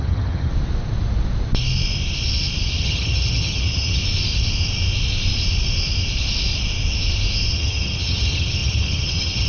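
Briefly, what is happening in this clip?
Scattered light clicks and rustling.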